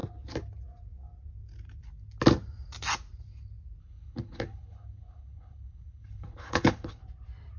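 Scissors snipping into the edge of a piece of plain fabric, and the fabric being torn in short rips: a handful of sharp snips and rips. The loudest comes about two and a half seconds in, and a quick pair near the end, over a low steady hum.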